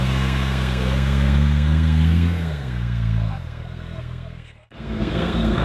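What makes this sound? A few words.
4x4 engine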